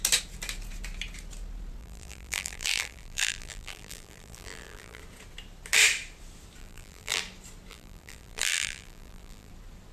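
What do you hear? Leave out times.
Sharp clicks and knocks of 3D-printed plastic parts, small metal screws and nuts and a screwdriver being handled during assembly, scattered through.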